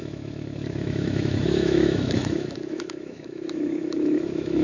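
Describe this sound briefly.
Viper 150cc dirt bike's single-cylinder engine running under throttle on the move, its pitch stepping up and down with gear and throttle changes.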